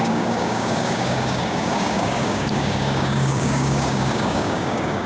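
Light road traffic: cars passing on the road, a steady hum of engines and tyre noise that swells a little past the middle.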